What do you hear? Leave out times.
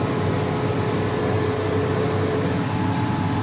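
A Deutz tractor running under PTO load, driving a Tomahawk Teagle 808 bale processor as it chews up a straw bale and blows it out of the chute.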